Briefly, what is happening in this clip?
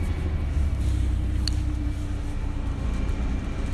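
MAN Lion's City Hybrid bus pulling away.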